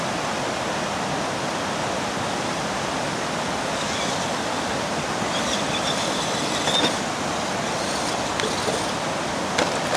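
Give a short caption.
Steady rush of river rapids and a small waterfall over rock shoals, with a few light clicks and knocks on top.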